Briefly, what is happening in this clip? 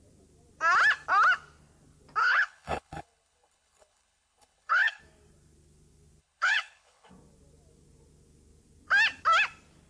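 Caged myna bird calling.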